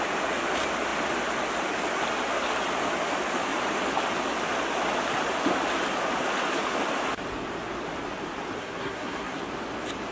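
Fast-flowing muddy floodwater rushing in a steady rush. It cuts off abruptly about seven and a half seconds in, giving way to a quieter steady hiss.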